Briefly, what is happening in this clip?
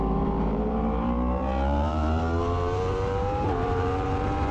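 Yamaha R1's inline-four engine heard onboard at speed on a race track, its revs dropping and climbing again several times, with quick steps in pitch at the gear changes.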